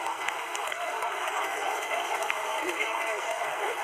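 Men's voices talking over one another with laughter, played through a television speaker and picked up by a phone, so the sound is thin with a steady hiss underneath.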